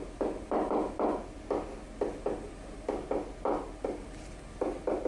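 Stylus writing on a tablet: a string of short, irregular scratching strokes and taps as letters are handwritten.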